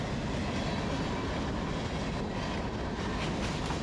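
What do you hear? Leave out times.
Freight cars of a long CSX manifest train rolling past close by: a steady, loud rumble of steel wheels on the rails.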